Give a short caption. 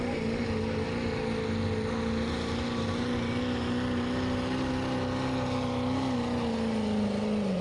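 Turbocharged diesel pickup truck engine under full load, pulling a sled in a truck pull. It holds a steady, high-revving note, sags slightly in pitch late in the pull.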